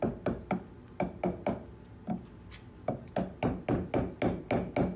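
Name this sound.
mallet and gouge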